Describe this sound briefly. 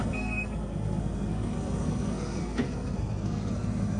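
Case CX130C excavator's 3-litre Isuzu turbo-diesel running steadily while the machine tracks and works its boom.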